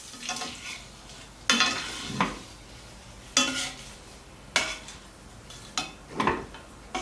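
A wire-mesh skimmer and metal tongs clink and scrape against a stainless steel pan as deep-fried basil leaves are lifted out of the oil, with a light sizzle of frying underneath. The sharp clinks come irregularly, about eight of them.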